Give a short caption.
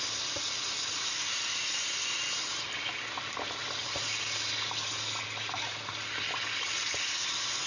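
A thickly rolled round of bánh tiêu dough deep-frying in hot oil in a stainless steel pot.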